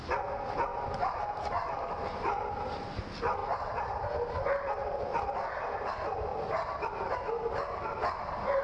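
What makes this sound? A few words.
dog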